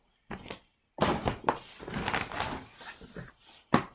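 Rustling and knocking as things and packaging are handled and moved about, ending in one sharp knock about three and a half seconds in.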